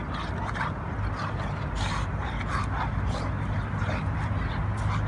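Two dogs, a Dogue de Bordeaux and a bulldog-type dog, play-wrestling, giving a string of short vocal sounds every half second or so. A steady low rumble runs underneath.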